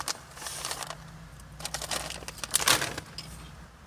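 Crinkling of a foil potato-snack bag in a few short spells, with crunching of the snacks being eaten.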